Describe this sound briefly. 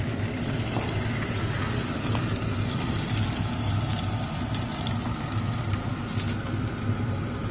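Hot oil crackling and sizzling as food deep-fries, over a steady low kitchen hum.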